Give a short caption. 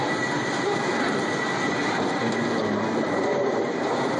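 Moving walkway running steadily, a continuous mechanical rolling noise with a thin high tone held throughout.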